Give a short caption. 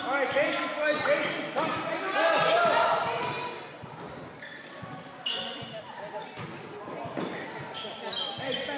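Basketball game in a large gym: a ball bouncing on the hardwood floor amid shouting voices of players and spectators, the voices swelling louder at several points.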